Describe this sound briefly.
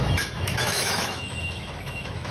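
Metal lathe running steadily with a low drone as steel wire is wound onto a turning mandrel into a coil spring, with occasional metallic clicks.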